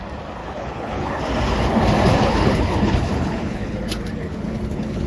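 A road vehicle driving past on a concrete highway: tyre and engine noise swells to a peak about two seconds in, then eases off.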